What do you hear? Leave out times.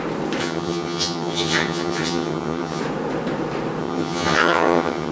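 Board-game pieces and cards being handled on a wooden table: light clicks and rustles.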